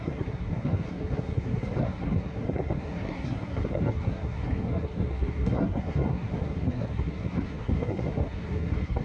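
British Rail Class 205 'Thumper' diesel-electric multiple unit running along the line, heard from an open carriage window: a steady low running noise with many short knocks from the wheels on the track, and wind buffeting the microphone.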